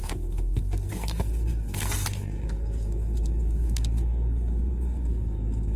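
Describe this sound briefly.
Low road and engine rumble inside a moving car's cabin, growing louder as the car picks up speed.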